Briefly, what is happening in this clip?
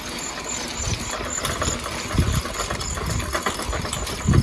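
Bicycle ride with irregular low thumps and rattles.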